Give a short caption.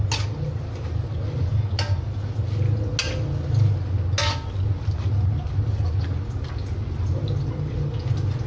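Spinach being turned over in boiling water in a wok: steady bubbling and sloshing water, with sharp clicks now and then as the utensil knocks against the wok.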